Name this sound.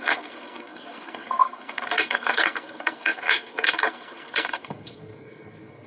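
power tool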